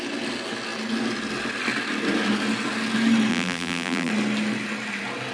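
A Hornby Dublo Class 20 model diesel locomotive runs around an OO gauge track loop. Its small DC electric motor gives a steady hum, mixed with wheel and rail noise, that rises and falls in loudness. The motor has fresh brushes and has been cleaned and oiled, and it runs smoothly.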